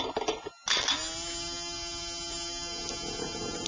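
Car parts in a chain reaction clicking and knocking against one another, then a sharp strike about a second in that leaves a ringing tone, held for a couple of seconds and slowly fading.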